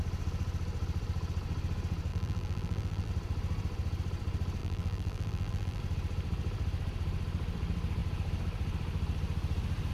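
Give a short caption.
A motor vehicle engine idling steadily close by, a constant low hum with a fine, even pulse.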